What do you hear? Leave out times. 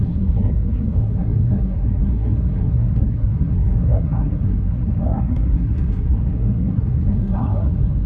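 Steady low rumble of cabin noise inside an Airbus A319 airliner on descent: engine and airflow noise heard through the fuselage.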